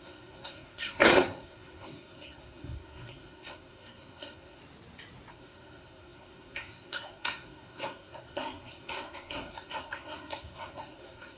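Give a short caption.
A person eating rice and chicken curry with his fingers from a banana leaf: faint, irregular mouth clicks and chewing sounds.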